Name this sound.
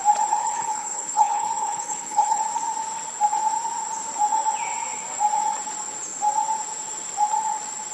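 bird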